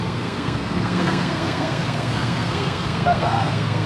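Steady street ambience: continuous traffic noise with a low hum, and faint voices in the background.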